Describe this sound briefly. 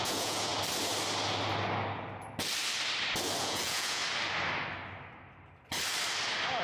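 Glock 17 pistol with a compensator firing about nine shots, each sharp crack ringing out in a long indoor-range echo. The shots come in an uneven string.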